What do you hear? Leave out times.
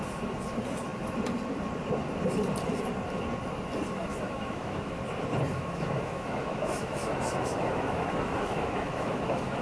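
Running noise inside a Keihan Main Line train's passenger car at speed.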